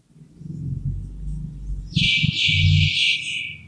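Marker pen writing on a whiteboard: a faint hiss of quick, repeated strokes about two seconds in, lasting under two seconds, with soft low bumps of the hand against the board around it.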